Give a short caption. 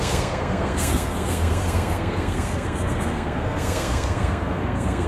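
A chalkboard being rubbed out in a few broad wiping strokes.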